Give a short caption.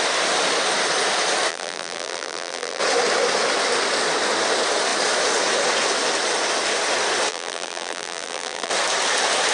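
Several Lego trains running at once on plastic track, making a steady, even rolling noise of small wheels and motors.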